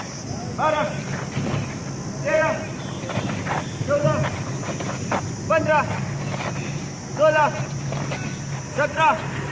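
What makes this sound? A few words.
shouting voice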